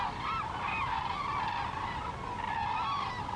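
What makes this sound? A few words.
goose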